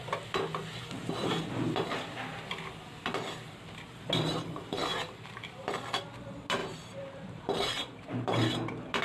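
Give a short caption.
Metal spatula scraping and clanking against a metal kadhai in quick, irregular strokes as fried pumpkin-peel chips are scooped out onto a steel plate, over a light sizzle of leftover hot ghee.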